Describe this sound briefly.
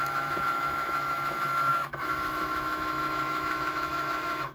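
Cricut Maker's motors running, sliding the taped canvas on its mat in under the rollers and back out.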